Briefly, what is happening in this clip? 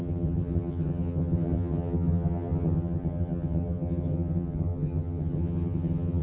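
Scania OmniCity bus's diesel engine running, a steady low drone heard from inside the passenger saloon, with a faint whine that slowly rises and falls.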